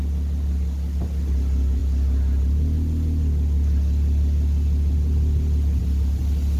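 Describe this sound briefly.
Audi S4's supercharged 3.0-litre V6, fitted with a smaller EPL supercharger pulley, stage 2 tune and AWE Touring exhaust, idling steadily.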